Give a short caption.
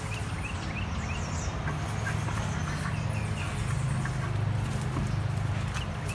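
Footsteps crunching through leaf litter and brush.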